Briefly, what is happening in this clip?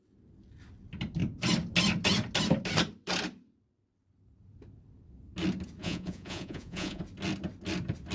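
Hand ratchet wrench clicking in quick runs as the nut on a new rear sway-bar drop link is tightened.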